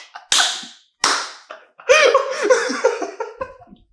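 Two sharp hand smacks, a little under a second apart, then a man laughing hard in loud, rising and falling bursts.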